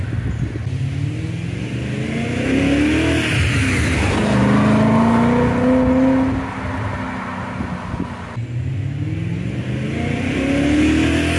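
BMW E39 M5's 4.9-litre V8 exhaust as the car accelerates away, the revs climbing in three rising pulls with drops in between.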